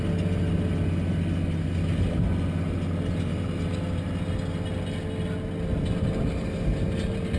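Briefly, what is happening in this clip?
International Harvester 3388 articulated tractor's six-cylinder turbo-diesel engine working under load while pulling a harrow across a field.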